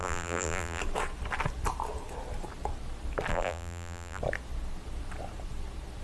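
Chewing a mouthful of noodles with short mouth clicks, then drinking from a glass jar with swallowing sounds from about three seconds in.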